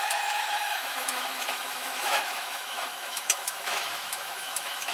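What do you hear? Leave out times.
Metro train running through a tunnel, heard from the cab in time-lapse: a quick string of sharp rail clicks and knocks over steady running noise. A high whine rises and falls several times.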